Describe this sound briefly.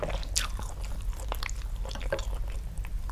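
Close-miked eating: crunching and chewing of raw greens (shredded water spinach, bean sprouts, lettuce) and rice vermicelli, many small crisp crackles and wet mouth clicks in quick succession.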